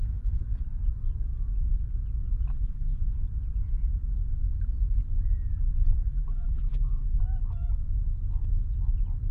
Etang des Vaccarès, eastern shore, Saintes-Maries-de-la-Mer, Frankreich - Flamingoes, waves and traffic
On the eastern shore of the Etang des Vaccarès at noon. In between various sounds of cars and motorbikes passing on the gravel road behind, sounds of waves and calls of the distant flamingoes can be heard. Binaural recording. Artificial head microphone set up on some rocks on the shore, about 3 meters away from the waterline. Microphone facing west. Recorded with a Sound Devices 702 field recorder and a modified Crown - SASS setup incorporating two Sennheiser mkh 20 microphones.
France métropolitaine, France, 19 October 2021, ~12:00